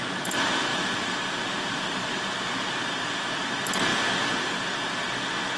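Two sharp computer mouse clicks, one about half a second in and one about four seconds in, over a steady background hiss.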